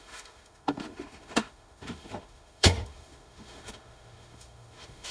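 Scattered light clicks and knocks of things being handled, with one louder, deeper thump about two and a half seconds in. A soft steady hiss comes in near the end.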